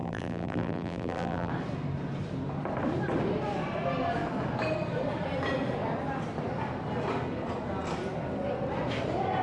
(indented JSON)
{
  "title": "Mercado Público de Lorica - Cordoba - Colombia",
  "date": "2015-09-03 09:38:00",
  "description": "Mercado Publico de Lorica en Cordoba - Colombia durante el rodaje documental de la ESTRATEGIA DE COMUNICACIÓN Y SU\nIMPLEMENTACIÓN, PARA LA PROMOCIÓN DE DERECHOS ECONOMICOS SOCIALES, CULTURALES, EXIGIBILIDAD DE DERECHOS Y ACCESO A LA JUSTICIA DE LAS VÍCTIMAS DEL CONFLICTO.",
  "latitude": "9.23",
  "longitude": "-75.82",
  "altitude": "8",
  "timezone": "America/Bogota"
}